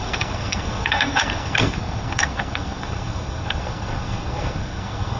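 A handful of light metallic clicks and clinks as the adjuster is worked into place between the shoes of a 1995 Chevy K1500's rear drum brake, most of them bunched about a second or two in, over a steady low hum.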